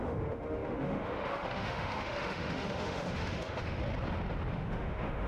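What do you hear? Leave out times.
Dassault Rafale C fighter's twin Snecma M88 turbofans in afterburner, loud jet noise with a deep rumble.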